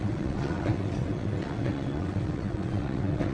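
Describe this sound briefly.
Indian Railways passenger train coaches rolling past: a steady rumble of wheels on track, with occasional clicks.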